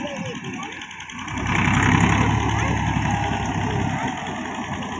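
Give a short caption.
Massey Ferguson 260 tractor's three-cylinder diesel engine running under load, working in deep mud.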